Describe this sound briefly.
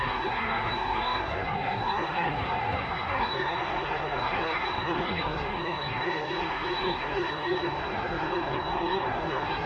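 Aircraft engines running loud and steady, with a steady high whine over a lower steady tone.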